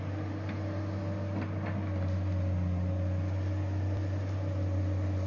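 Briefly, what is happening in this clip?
Komatsu PC200 hydraulic excavator's diesel engine running steadily with a low, even drone and no revving.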